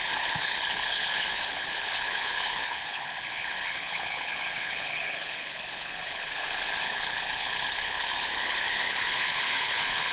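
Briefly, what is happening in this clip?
Go-kart engine running as heard from an onboard camera, its pitch rising and falling slowly as the kart speeds up along straights and slows for corners.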